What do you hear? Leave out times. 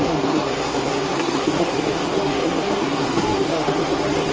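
Steady cabin noise inside a Boeing 747 rolling slowly on the ground: the jet engines' even drone mixed with the rush of the cabin air, with no rise in power.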